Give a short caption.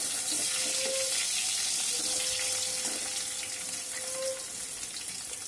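Hot oil sizzling loudly in a metal wok around frying potato pieces just after crushed garlic goes in, with a metal spatula stirring and scraping against the pan.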